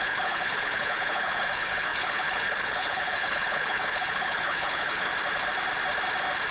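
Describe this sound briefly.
Steady hum of the ice rink's machinery, several unchanging high whining tones over a faint low rumble, with no skating, puck or crowd sounds standing out.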